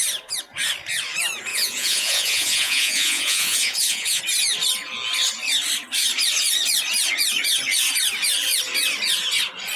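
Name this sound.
birds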